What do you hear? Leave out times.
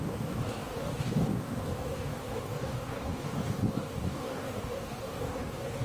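Honeybees buzzing around the hives: a steady drone of many bees in flight, their pitch wavering as they pass the microphone.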